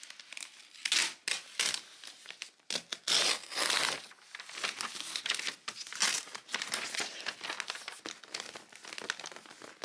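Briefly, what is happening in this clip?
Glossy wrapping paper crinkling and rustling in irregular bursts as it is folded and creased by hand around a present.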